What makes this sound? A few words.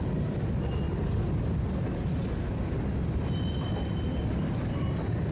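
freight train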